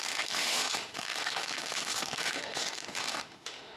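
Crinkling and rustling as trading cards and their packaging are handled and sorted in the hands, in two spells that die down near the end.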